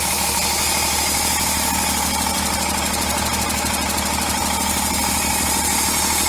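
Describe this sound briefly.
Cummins ISB 6.7L inline-six turbo diesel running on a test stand with no exhaust pipe on the turbo, idling steadily.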